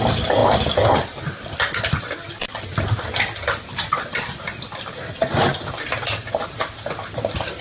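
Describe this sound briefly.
A metal spoon clicking and scraping in a ceramic bowl, with a Rottweiler licking and smacking its lips. The spoon gives a string of irregular ticks.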